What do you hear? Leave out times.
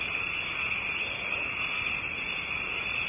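Steady high-pitched hiss inside a barn owl nest box.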